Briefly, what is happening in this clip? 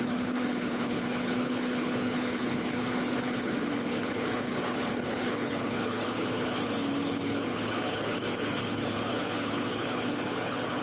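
John Deere self-propelled forage harvester at work chopping grass for silage, its engine and chopping drum running with a steady loud drone and whine.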